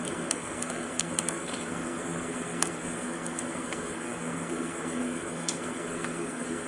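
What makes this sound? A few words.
hand tools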